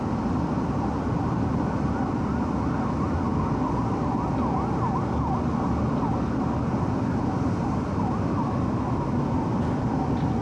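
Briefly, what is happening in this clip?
Fire truck siren wailing, rising and falling slowly and repeatedly, over a low rumble of engines and traffic.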